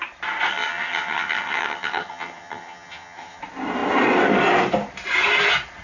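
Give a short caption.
Wooden parts of a homemade jigsaw circle-cutting jig being handled.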